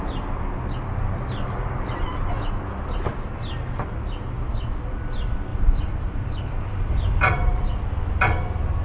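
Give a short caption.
Outdoor ambience with a steady low rumble and faint regular ticking.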